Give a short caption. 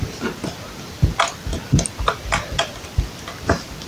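Sticky homemade pink slime being picked up off a table and kneaded by hand, making small irregular clicks and sticky pops.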